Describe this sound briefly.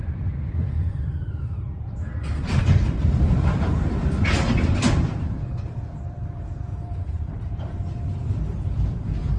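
Sliding lift doors and cab fittings clunking and rattling over a steady low hum from an EPL traction lift modernised by Kone.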